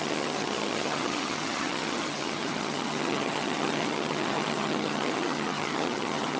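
Rough sea surf breaking and washing up the shore in a steady, unbroken rush, a little louder near the end.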